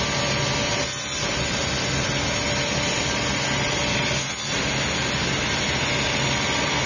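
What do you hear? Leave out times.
Sliding panel saw running with its blade cutting plywood in a series of short cuts, trimming the corners off a polygon to round it into a circle.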